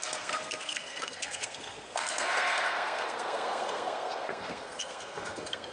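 Badminton rally: sharp racket strikes on the shuttlecock, the hardest about one and a half seconds in, and short shoe squeaks on the court mat, over the crowd noise of a large hall that swells after the hard strike.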